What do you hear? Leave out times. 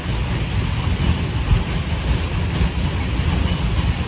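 Wind buffeting the microphone: a steady low rumble that rises and falls in gusts.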